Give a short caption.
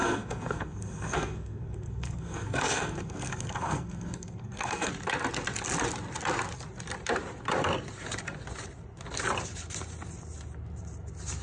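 Clear plastic blister packaging and a plastic bag being handled around a toy RC car.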